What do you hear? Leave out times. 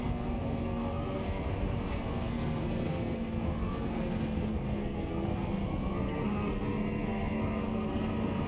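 Ski-Doo two-stroke E-TEC snowmobile engine running steadily at trail speed.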